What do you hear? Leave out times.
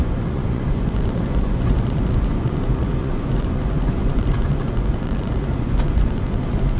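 Steady road noise and low engine hum of a car driving at an even speed, heard from inside the cabin.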